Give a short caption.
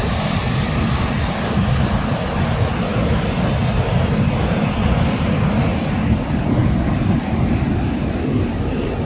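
Fast mountain river rushing over a weir and rapids: a steady, unbroken rush of white water.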